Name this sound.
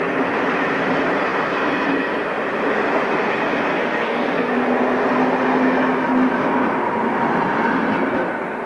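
train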